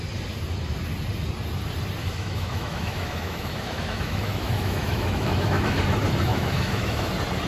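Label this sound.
freight train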